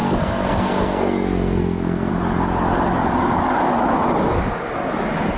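A motorcycle passing close by, its engine note falling as it goes past, followed by a steady rushing noise.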